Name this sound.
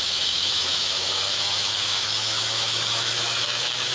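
drone motors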